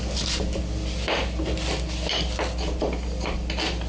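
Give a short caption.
Small oak end-grain blocks clacking against each other and the bench as they are handled and shifted, with cardboard sliding and crinkling; a steady low hum underneath.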